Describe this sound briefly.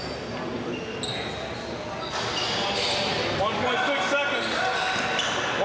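Gym sounds during a basketball game: voices of players and spectators talking, a basketball bouncing, and short high squeaks of sneakers on the hardwood court.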